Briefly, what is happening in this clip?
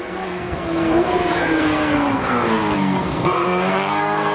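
Racing sidecar motorcycle's engine revving hard through the hairpins.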